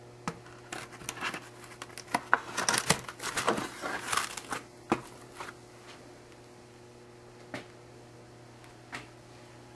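Foam board pieces being handled and fitted together: crackly rustling and scraping with sharp clicks, busiest from about a half to five and a half seconds in, then a few scattered clicks.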